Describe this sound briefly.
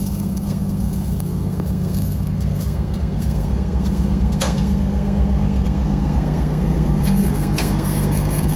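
A 1973 Diamond Reo dump truck's gas engine runs steadily while the raised bed tips out a load of dirt.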